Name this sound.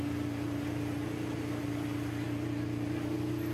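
car engine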